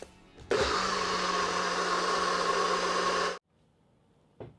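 NutriBullet personal blender running in one short pulse of about three seconds, mixing sea moss gel with blended young coconut. A steady motor hum sits under the whir, and the sound cuts off suddenly. A light knock follows near the end.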